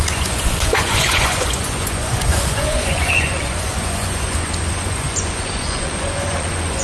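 Outdoor pond-side ambience: a steady low rumble with a few faint short calls, and a couple of sharp clicks about half a second in.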